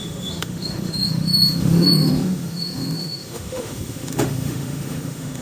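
Low, steady rumble of a nearby motor vehicle's engine that cuts off abruptly near the end, with a few light clicks and a faint, high, repeated chirping.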